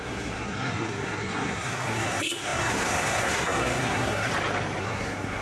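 Road traffic: a steady engine hum, a short horn toot about two and a half seconds in, then a vehicle passing, its rush swelling and fading.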